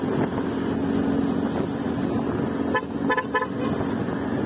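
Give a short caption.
Motorcycle riding at about 50 km/h: a steady engine drone under wind and road noise.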